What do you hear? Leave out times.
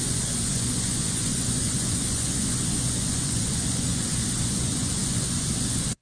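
Steady hiss of a recording's background noise, strongest in the highs with a low hum underneath, in the answering pause of a listening-test track.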